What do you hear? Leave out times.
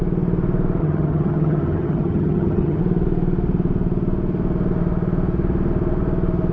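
Modified Honda Ruckus scooter's engine running steadily at low speed.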